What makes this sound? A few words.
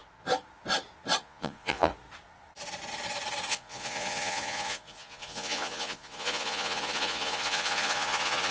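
rasp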